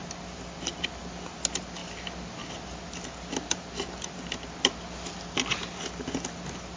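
Light, irregular clicks and taps of fingers fitting the small LCD wire-cable connectors inside a laptop's screen lid, over a steady low electrical hum.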